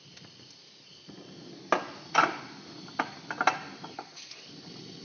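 Small cartridge gas burner switched on under a test tube, its flame giving a steady low rush that starts abruptly, with several sharp clicks as it is lit and set in place; the burner is heating potassium chlorate to melt it.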